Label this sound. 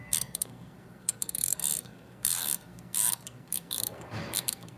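ratchet wrench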